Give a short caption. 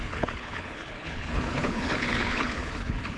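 Mountain bike rolling down a steep, rutted dirt trail: tyre and rushing-air noise building as it picks up speed.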